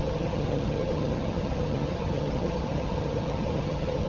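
Steady ventilation hum, with a faint steady tone running through it and no changes.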